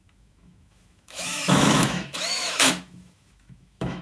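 Cordless drill-driver driving a screw into a 2x4 timber frame corner: the motor runs for about a second and a half, its pitch rising and falling as the screw goes in. A single knock follows near the end.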